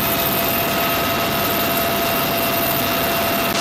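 UH-1Y Venom helicopter in flight, heard from inside its open-door cabin. A steady turbine whine sits over a loud, even roar of rotor and wind.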